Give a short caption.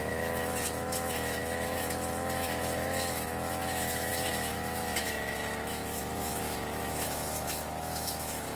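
Backpack brush cutter's engine running hard as it cuts grass and weeds, its pitch wavering up and down.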